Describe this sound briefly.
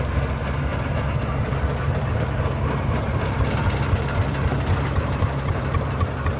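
Arrow natural-gas engine running steadily while driving a pumpjack, a chugging run with evenly spaced firing pulses.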